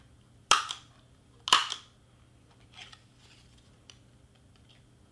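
Handheld plier-style hole punch snapping shut through glitter cardstock, widening a punched hole: two sharp clicks about a second apart, then a couple of much fainter clicks.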